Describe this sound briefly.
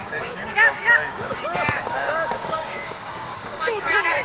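Indistinct voices of players and spectators around a soccer field.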